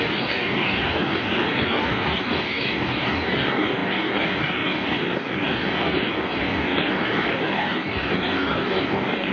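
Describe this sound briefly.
Freight train of tank cars and covered hopper cars rolling past, their steel wheels running steadily on the rails.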